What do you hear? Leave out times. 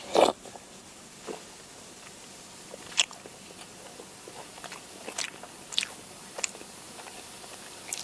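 A man chewing a mouthful of pempek, Palembang fish cake, eaten with broth: quiet mouth sounds of eating, with scattered small clicks of a spoon and fork against a bowl.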